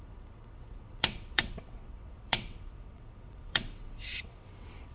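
Four sharp, separate clicks of tools or engine parts knocking together, then a brief scrape, over a steady low hum, while the timing chain and sprockets are being set in place.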